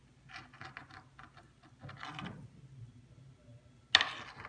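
Small clicks and rustles of a wire bangle and a large stone being handled on a tabletop, with a sharp knock about three and a half seconds in and a few more clicks near the end.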